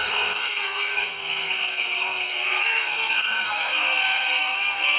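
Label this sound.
power saw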